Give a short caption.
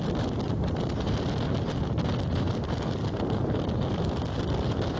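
Wind buffeting the microphone on a moving motorcycle, over the steady running noise of the bike and its tyres on the wet road.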